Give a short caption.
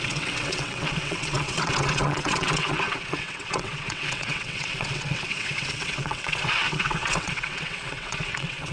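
Mountain bike riding along a dirt singletrack: steady wind rumble on the microphone with tyre noise on the dirt and frequent rattling clicks and knocks from the bike over bumps.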